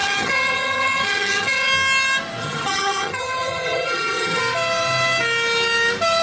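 Two-tone emergency sirens of a convoy of fire engines, several sounding at once out of step, each alternating between a high and a low note.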